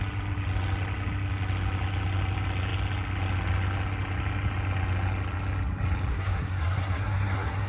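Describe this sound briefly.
Case IH 1056 XL tractor's straight-piped six-cylinder diesel engine running steadily under load while ploughing.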